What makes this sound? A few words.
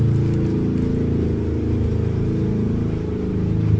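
engine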